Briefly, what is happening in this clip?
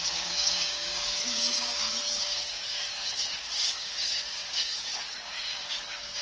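DataVac electric duster blowing air through a dusty computer power supply: a loud, steady rush of air over a constant motor whine.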